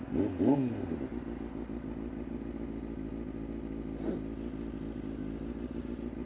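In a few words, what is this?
motorcycle engine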